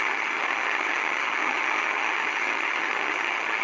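Steady, even hiss of background noise with nothing else in it.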